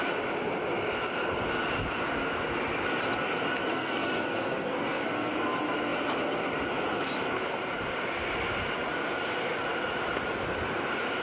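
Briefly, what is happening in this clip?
Dragline excavator working: a dense, steady mechanical running noise with a faint high whine, and a few light knocks.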